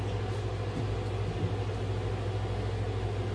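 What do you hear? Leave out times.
Window air conditioner, a Midea 5000 BTU unit, running with a steady drone and low hum.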